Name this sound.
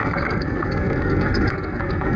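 UTV engine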